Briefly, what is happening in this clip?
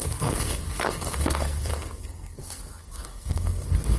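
Footsteps on a dirt and grass footpath: irregular soft steps of people walking.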